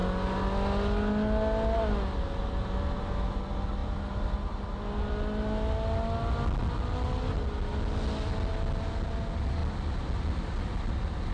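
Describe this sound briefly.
Ferrari 458 Spider's naturally aspirated 4.5-litre V8 pulling through the gears, heard from inside the open cabin.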